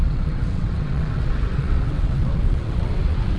Evening in the park, Binaural recordings, Zoom H4n+ Soundman OKM II